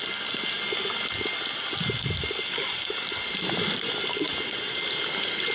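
Underwater sound on a coral reef: a steady watery hiss scattered with sharp clicks and crackles, with a low muffled rumble about two seconds in.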